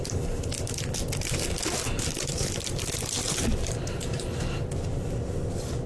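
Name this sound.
card pack wrapper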